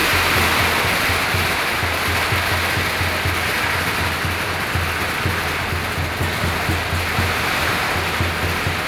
Beitou District, Taipei - Traditional temple festivals
Traditional temple festivals, Firework, Binaural recordings, Sony PCM D50 + Soundman OKM II
Taipei City, Taiwan, 20 October 2013